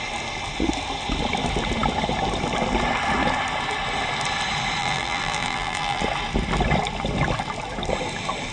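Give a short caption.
Underwater sound through a camera housing during a scuba dive.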